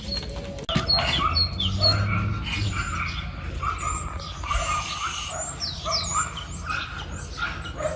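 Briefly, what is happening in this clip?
Backyard chickens, a rooster and hens, clucking.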